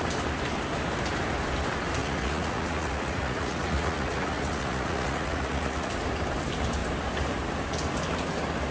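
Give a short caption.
Steady heavy rain falling onto wet pavement and plants, with a dense patter of close drops.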